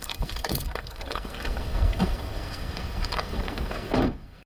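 A Vizsla eating dog treats, with scattered small clicks and knocks. A single loud thump comes just after four seconds, and the sound cuts off abruptly soon after.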